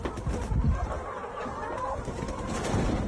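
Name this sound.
chicken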